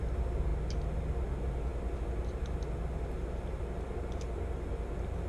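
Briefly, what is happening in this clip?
Light clicks and clinks of hand tools and metal engine parts being handled.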